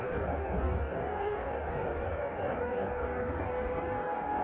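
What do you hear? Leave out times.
Running sound inside a JR East 205 series 3100 motor car, with the whine of its MT61 traction motors and gearing over a steady rumble of wheels on rail.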